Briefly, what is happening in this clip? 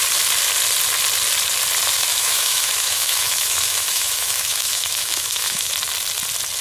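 Chopped tomatoes hitting hot oil and onions in a black frying pan.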